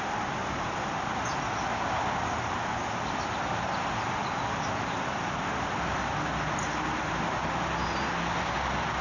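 A few faint, brief high bird chirps scattered over a steady, dull background hum, with a low drone joining about halfway through.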